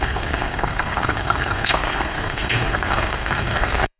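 A pot of stew with bamboo shoot simmering on a gas stove, a faint steady bubbling. A metal ladle stirs it, with two sharp clicks against the metal pot a little under a second apart near the middle.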